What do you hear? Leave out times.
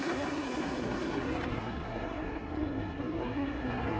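Lockheed Martin F-35 fighter's Pratt & Whitney F135 turbofan running in afterburner, loud jet noise with no break.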